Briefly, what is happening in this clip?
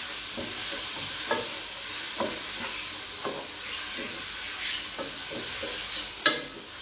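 Wooden spoon stirring and scraping vegetables in a nonstick pot, with the steady sizzle of the food frying underneath. Frequent short knocks of the spoon against the pot.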